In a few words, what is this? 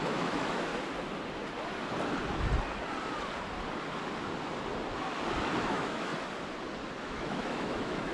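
ocean waves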